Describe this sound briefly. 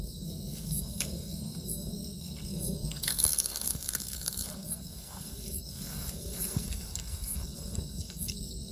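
Night insects chirping steadily in the waterside grass, a high, even trill with regular faint pulses over it. A low rumbling handling or movement noise and a few clicks grow stronger after about half way through.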